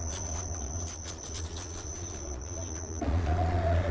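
A steady, high-pitched insect trill with brief gaps that stops abruptly about three seconds in, giving way to a louder low rumble.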